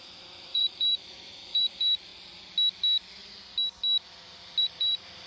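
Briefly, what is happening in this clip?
A drone's warning beeps during landing.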